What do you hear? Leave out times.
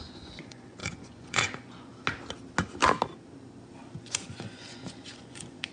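Handling noise from a phone camera as it is picked up and set back in place: irregular knocks, taps and rubbing against its body.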